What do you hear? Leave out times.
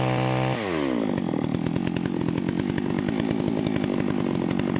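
Holzfforma G660 two-stroke chainsaw making a felling cut in a standing tree.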